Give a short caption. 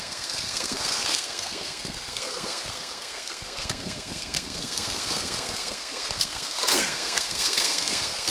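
River rapids rushing and splashing around a kayak as it runs through.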